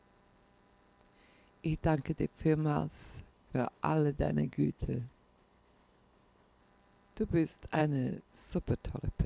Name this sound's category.
Speech > Conversation / Crowd